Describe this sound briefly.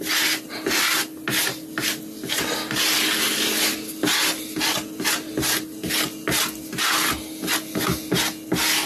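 Plastic glue spreader scraping back and forth over a fibreboard panel, spreading wood glue in quick, irregular repeated strokes.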